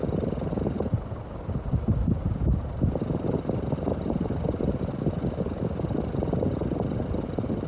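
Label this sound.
ceiling fan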